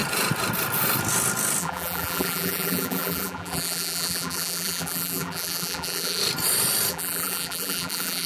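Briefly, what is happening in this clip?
Turning tool cutting into a large wooden blank spinning on a wood lathe: a continuous hiss of shavings coming off, broken by many sharp clicks and knocks as the tool bites, rising and falling in loudness as the cut changes.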